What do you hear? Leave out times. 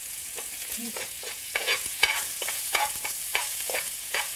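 Chopped bacon sizzling as it fries in its own rendered fat in a frying pan.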